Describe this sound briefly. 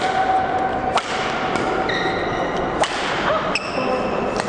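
Badminton rally.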